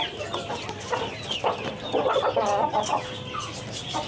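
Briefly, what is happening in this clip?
Several chickens clucking as they feed on grain, many short calls overlapping throughout.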